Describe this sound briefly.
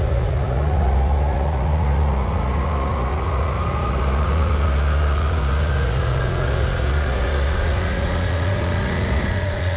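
Supercharged 4.2-litre AJ V8 of a Jaguar XKR under full load on a rolling-road dyno during a power run.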